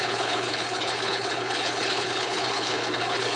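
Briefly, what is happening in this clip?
Atlas/Craftsman 12-inch metal lathe running steadily under power feed with a motor hum, its single-point threading tool cutting a metric thread and peeling a chip off the workpiece.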